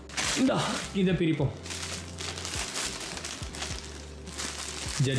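Plastic courier mailer bag crinkling and rustling as it is pulled open by hand.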